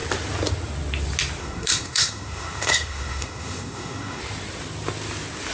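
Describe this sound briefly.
Handling noise of hats being changed close to the microphone: soft rustles and scattered clicks.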